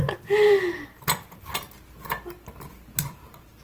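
A few separate light clicks and taps from metal measuring cups, joined together on a ring, being handled and set down.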